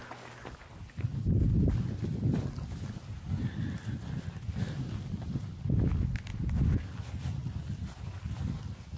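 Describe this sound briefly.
Footsteps through grass and over stone, over a faint steady low hum.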